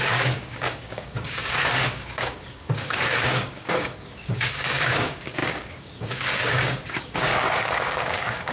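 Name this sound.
paper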